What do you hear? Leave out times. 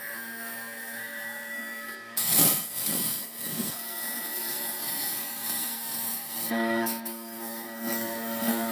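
Paint sprayer's motor humming steadily while spraying, with a hiss of spray. The hum cuts in and out several times and comes back at a different pitch.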